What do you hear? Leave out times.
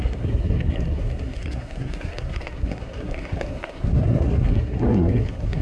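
Wind buffeting the action camera's microphone over mountain bike tyres rolling on loose gravel, with small clicks and rattles from the bike.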